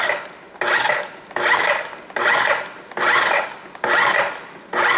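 Food processor pulsed over and over, about seven short bursts a little under a second apart, whipping heavy cream.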